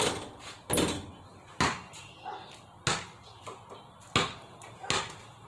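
A basketball bouncing hard, about seven loud smacks at uneven intervals of roughly a second, with a few fainter knocks between them.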